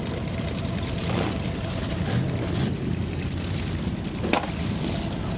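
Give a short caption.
Many vintage hot rod engines idling together on the sand.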